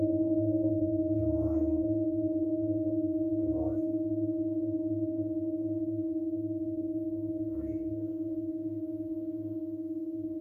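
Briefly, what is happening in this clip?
Large metal singing bowl ringing on with a steady low tone and a fainter higher overtone, slowly fading throughout.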